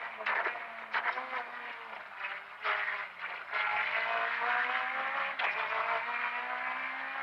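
Rally car engine heard from inside the cockpit: its note drops as the car slows for a tight right-hand bend, rises as it pulls out, then holds fairly steady. A few sharp cracks sound along the way.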